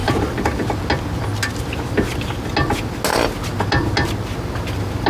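Irregular metallic clicks and clinks of a front disc brake caliper and its hardware being handled and fitted over the rotor, with a few louder clunks about three and three and a half seconds in.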